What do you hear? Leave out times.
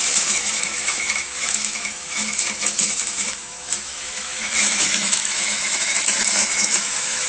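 Homemade grass cutter, a 12-volt 500 RPM DC motor on a PVC pole spinning a sharpened sheet-metal blade, whirring steadily as it is swept through weeds. Irregular ticks and rattles come as the blade strikes the plants.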